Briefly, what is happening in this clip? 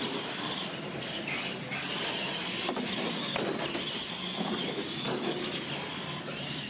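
Radio-controlled monster trucks racing on a concrete floor: motors and gear drivetrains whine steadily, with the pitch sweeping up and down as the throttle changes, over the rush of tyres.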